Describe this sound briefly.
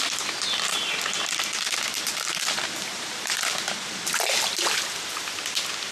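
A plastic bag of catfish bait crinkling as it is handled, in irregular short crackles and clicks.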